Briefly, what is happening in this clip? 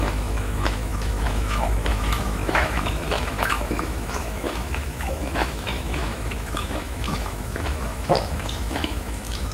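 Close-miked chewing of deep-fried lentil fritters (vade).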